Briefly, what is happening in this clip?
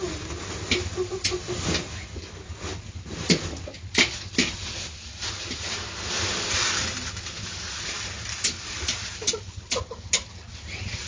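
Scattered sharp clicks and knocks.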